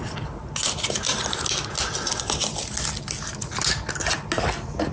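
A small cardboard perfume sample box being opened by hand: a quick run of sharp crinkling, scratching clicks of card and wrapping, starting about a second in.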